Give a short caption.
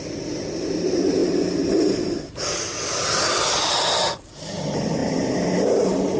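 A snake hissing.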